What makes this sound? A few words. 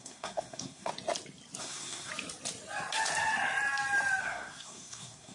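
rooster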